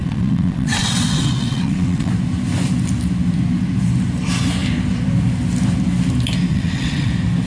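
A person's short, breathy exhales and nearby rustling, heard over a steady low hum. The longest comes about a second in, and a few shorter ones follow at irregular intervals.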